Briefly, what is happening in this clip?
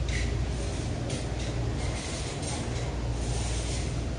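Steady low mechanical hum.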